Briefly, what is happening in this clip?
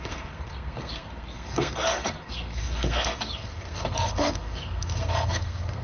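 Hand food preparation on a wooden board.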